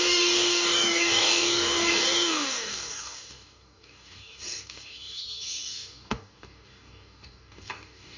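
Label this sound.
hand mixer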